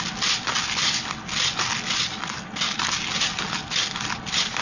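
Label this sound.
pepper grinder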